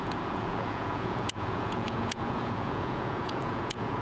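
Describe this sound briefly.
Steady road and engine noise inside a car cruising on a concrete freeway: a low rumble with tyre hiss over it, broken by four brief clicks.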